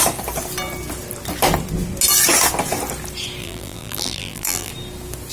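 Metal spatula scraping and clanking against a metal kadai as mutton curry is stirred, in about five irregular strokes. The meat is being fried down with the spice masala (kosha).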